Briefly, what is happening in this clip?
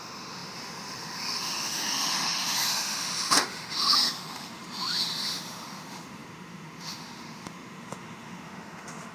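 Traxxas Stampede VXL RC monster trucks running on dirt: the brushless electric motors whine, rising and falling in pitch as the trucks speed up and slow down, over the rush of tyres on dirt.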